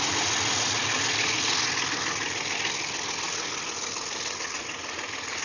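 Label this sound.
freight train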